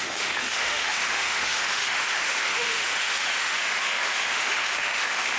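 Live audience applauding, a steady even clapping.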